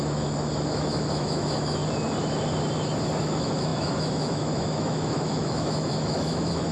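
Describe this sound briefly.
Electric motor and propeller of a homemade foam RC airplane in flight, a steady hum.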